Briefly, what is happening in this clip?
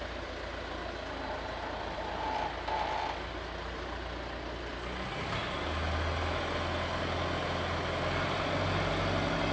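Allis-Chalmers forklift engine running at a steady idle.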